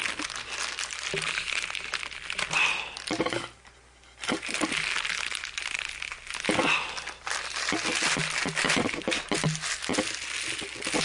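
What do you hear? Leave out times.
Plastic poly mailer bag crinkling and crackling in irregular sharp crackles as it is crumpled in the hands and pushed against the face to break it open.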